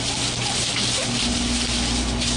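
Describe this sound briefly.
Rottweiler puppies scrambling through shredded-newspaper bedding, the paper strips rustling and crinkling in uneven bursts.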